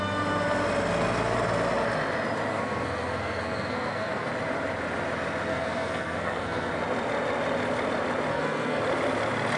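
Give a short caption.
A Case IH tractor's diesel engine running under load as it drives.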